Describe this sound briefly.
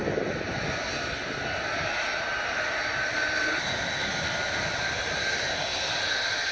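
Boeing C-17 Globemaster III's four Pratt & Whitney F117 turbofans running as the transport taxis: a steady broad jet rush with a high, held whine over it.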